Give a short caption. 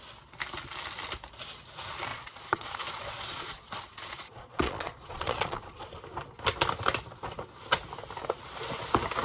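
Thin plastic carrier bag crinkling and rustling as plastic-wrapped bagels are lifted out and set down on a counter.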